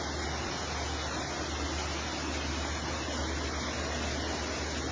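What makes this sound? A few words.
floodwater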